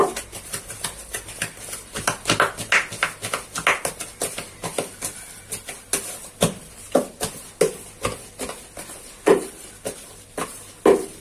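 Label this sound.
kitchen utensils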